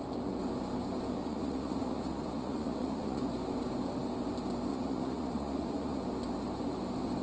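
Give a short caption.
TIG welding arc burning steadily on a steel angle-iron edge joint: an even, unbroken hum with no crackle or spatter.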